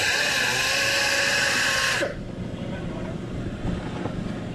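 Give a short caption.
Pneumatic die grinder running steadily as it grinds a groove along a crack in a polypropylene bumper cover.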